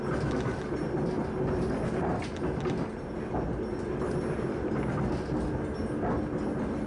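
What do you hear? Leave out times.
Suburban passenger train heard from inside the carriage, running steadily at speed with a continuous low rumble and hum. Now and then the wheels knock over rail joints.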